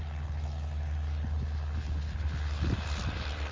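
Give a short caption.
A small single-seat, open-frame helicopter flying low overhead, its engine and rotor making a steady, deep throbbing.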